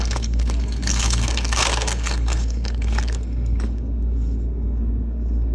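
Wrapper of a 2019 Panini Prizm Baseball trading-card pack crinkling and tearing as it is pulled open by hand. The crackling is loudest around a half to one and a half seconds in and stops about three and a half seconds in, leaving only faint card handling.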